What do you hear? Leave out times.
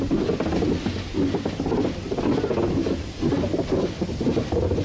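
1943 Davenport-built steam locomotive working along, heard from the cab: a chuffing exhaust beat over a constant hiss of steam.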